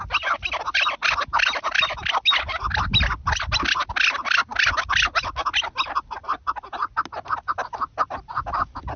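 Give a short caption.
Chukar partridges calling.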